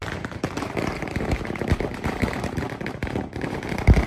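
Firecrackers going off in a rapid, continuous string of small cracks and pops.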